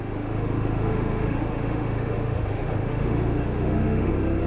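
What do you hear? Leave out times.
Motorcycle engine running while riding, the revs rising and falling a few times as it pulls away and shifts. By the owner's account its tappets are loose.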